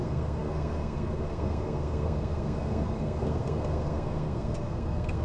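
The BAe Jetstream 32's twin Garrett TPE331 turboprop engines run steadily, heard inside the cockpit as a loud, even drone. A few faint clicks come in the second half as switches on the overhead panel are flipped.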